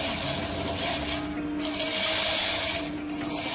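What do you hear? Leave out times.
Hollowing tool cutting inside a spinning olive-root hollow form on a wood lathe.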